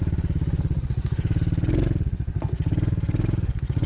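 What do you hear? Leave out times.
Small 110cc four-stroke single-cylinder dirt bike engine, a TaoTao DB14, running under throttle as the bike is ridden over a rough dirt trail, with frequent knocks and rattles.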